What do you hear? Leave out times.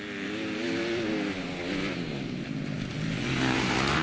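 Motocross motorcycles racing past, engines revving up and dropping back in repeated rising and falling sweeps, in waves as the bikes come by.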